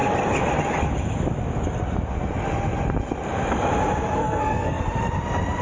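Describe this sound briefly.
Onboard sound of a Sodi electric kart at speed on the track: a thin electric-motor whine over heavy rumble from the tyres and wind on the microphone.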